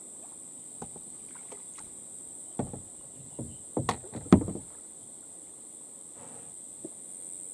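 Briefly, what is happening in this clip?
Plastic kayak being paddled up onto a sandbank.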